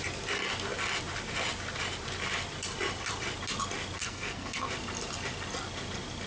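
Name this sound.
chewing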